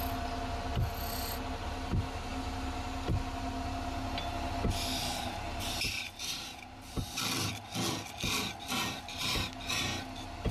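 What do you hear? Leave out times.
Wood lathe running with a steady hum while a turning tool works the wood.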